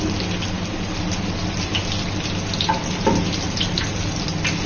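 Hot oil sizzling gently in a frying pan, with many fine crackles, as flour-slurry-coated bread sandwiches shallow-fry on a low-medium flame.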